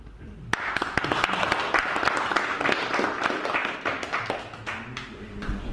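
Audience applauding, starting suddenly under a second in and thinning out toward the end.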